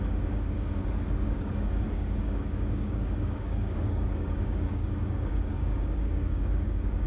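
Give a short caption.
Steady low rumble of a car driving on a highway, the road and engine noise heard from inside the cabin.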